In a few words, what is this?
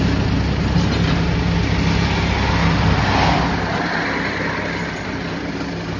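vehicle engine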